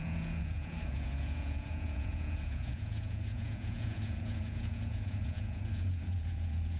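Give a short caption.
Motorcycle engine running at speed on a racetrack, with wind rushing over the onboard microphone. The engine note rises and falls a few times and the rumble stays loud and steady.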